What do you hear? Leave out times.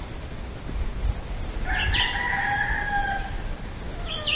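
Forest birds calling.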